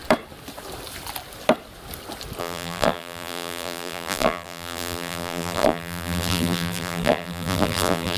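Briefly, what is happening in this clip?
Heavy sledgehammer striking the top of a wooden stake, driving it into an earth bank.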